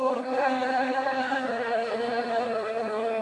Cârțișoara, Romania - Sunday Mass
Sunday Mass at an Orthodox church in a small village. Recording made with a Zoom h2n.